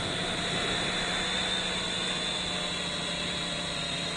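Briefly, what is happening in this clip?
FPV quadcopter's brushless motors and propellers whining steadily, heard up close through a camera mounted on the drone, the pitch wavering slightly with the throttle.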